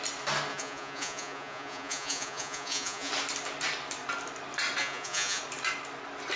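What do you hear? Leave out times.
Irregular metallic clinks, clanks and rattles as the sheet-metal blades of a windmill wheel and steel hand tools such as pliers and locking clamps are handled and set in place. A steady hum runs underneath.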